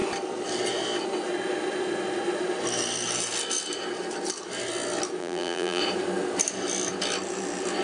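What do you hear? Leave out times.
Hollow chisel mortiser running steadily.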